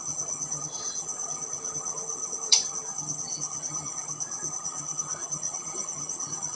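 Crickets chirping in a steady high trill, with a sharp click about two and a half seconds in and a fainter click just before that, near the start.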